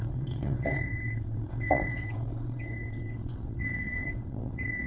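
Microwave oven beeping five times, about a second apart, an alert from the oven defrosting pork. A soft knock about two seconds in.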